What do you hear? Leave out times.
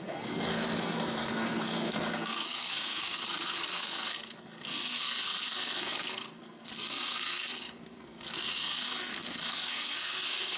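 Hand-held turning tool cutting the face of a spinning wooden disc on a wood lathe: a loud hissing scrape that swells and fades with each pass of the tool.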